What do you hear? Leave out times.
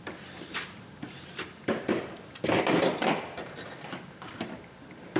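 Handling noise from an opened iPhone X, its display assembly and small tools on a rubber work mat: irregular clicks, taps and scrapes in three main clusters.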